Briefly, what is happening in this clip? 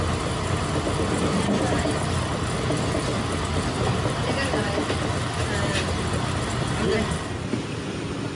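Metal lathe running.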